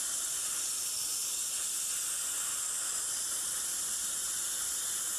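Steady hiss of a dental handpiece and its cooling air stream while a porcelain restoration is polished with a green polishing point. The sound cuts out abruptly near the end.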